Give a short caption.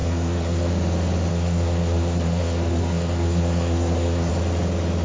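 Piper PA-28's piston engine and propeller droning steadily in cruise, heard inside the cabin.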